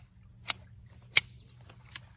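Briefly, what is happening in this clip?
Frame poles of a Marchway ultralight folding camping chair clicking into their joints as the chair is assembled: about a dozen sharp, irregular clicks, with soft rustling of the chair's bag between them.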